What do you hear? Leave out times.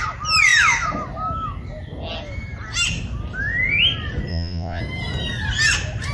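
Small birds chirping and calling: many quick, falling and rising whistled notes in overlapping runs over a low rumble.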